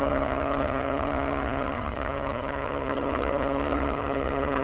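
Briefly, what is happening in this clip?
Kia Sportage engine running as the car drives slowly over a snowy dirt track, heard from inside the cabin, its note rising and falling gently with the throttle over a low rumble, with occasional faint clicks.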